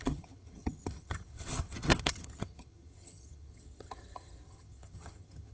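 Handling noise from a phone being picked up and set up to film: a run of knocks, rubs and clicks against the phone, loudest about one and a half seconds in, then only a few faint clicks.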